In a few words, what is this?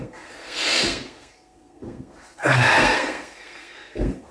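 breathing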